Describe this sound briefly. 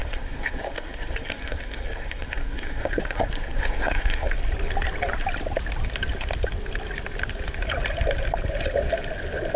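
Underwater sound heard through a GoPro's waterproof housing: a muffled, steady water rumble with scattered sharp clicks and crackles throughout.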